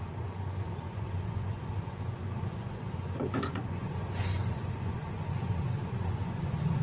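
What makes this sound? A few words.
rumble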